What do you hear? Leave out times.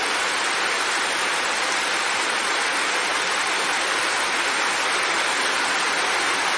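Heavy rain falling steadily, an even wash of sound with no separate drops, gusts or thunder standing out.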